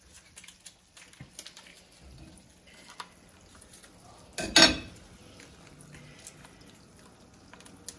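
Garlic, chicken stock and butter simmering quietly in a stainless frying pan, with scattered small ticks and clinks. One loud, short noise about four and a half seconds in.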